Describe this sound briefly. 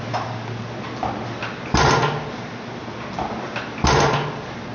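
Blaisdell engine-compressor's gas engine firing in a hit-and-miss pattern.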